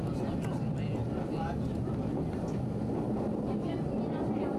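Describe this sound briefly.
Diesel railcar running along metre-gauge track, heard from the front cab: a steady engine drone under the rumble of the wheels on the rails, with a few faint clicks from the track.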